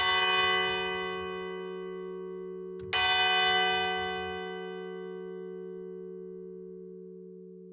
Pl. Edouard VII, Le Touquet-Paris-Plage, France - Le touquet Paris Plage - église
Le Touquet - Paris Plage
église Ste Jeanne d'Arc
Tintement.